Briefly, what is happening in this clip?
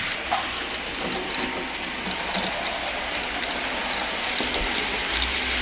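H0-scale model freight train running on layout track: a steady mechanical running noise of wheels and motor.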